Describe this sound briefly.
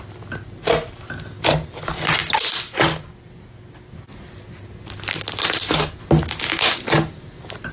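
Slime being pressed and squeezed by hand.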